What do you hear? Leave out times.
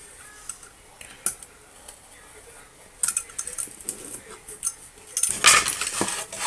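Masking tape and a craft knife being handled on a cutting mat.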